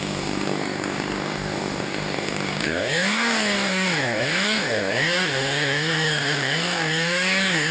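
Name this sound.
chainsaw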